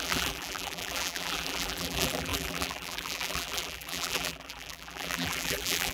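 Kite canopy fabric rustling and crinkling as it is handled and rubbed right against the phone's microphone: a loud, continuous crackling rustle with a short lull about four and a half seconds in.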